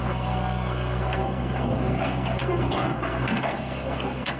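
JCB 3DX backhoe loader's diesel engine running steadily, with several sharp knocks and thumps from about one and a half seconds in as the bucket digs and loads soil into the tractor trolley.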